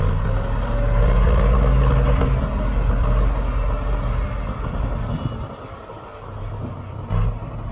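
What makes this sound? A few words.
diesel engine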